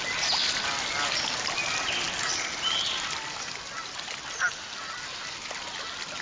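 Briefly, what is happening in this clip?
Fountain water splashing and pouring steadily.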